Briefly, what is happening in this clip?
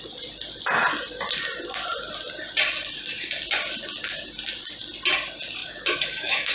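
Egg omelette sizzling in oil on a tawa, with a metal spatula now and then scraping and knocking against the pan.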